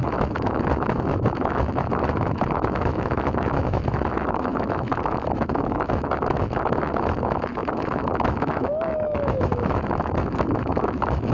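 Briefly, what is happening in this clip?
Kick scooter's hard wheels rolling fast over a concrete sidewalk: a loud, continuous rough noise with many small clicks and rattles, mixed with wind buffeting the action camera's microphone.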